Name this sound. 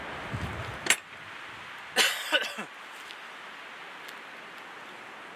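hammer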